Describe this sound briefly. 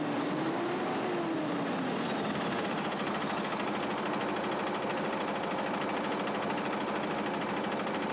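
Diesel engine of a 2023 KAMAZ 54901 truck being started: a few light clicks.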